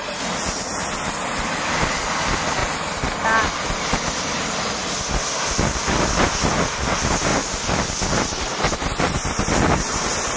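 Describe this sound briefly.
Oxy-fuel cutting torch flame hissing steadily as it is held against steel plate.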